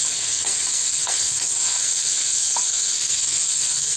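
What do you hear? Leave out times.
Diced potatoes frying in hot mustard oil.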